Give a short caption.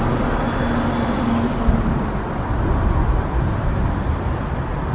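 Thunderstorm with passing cars: low thunder rumbles swell and fade a couple of times over a steady hiss, with the sound of vehicles going by.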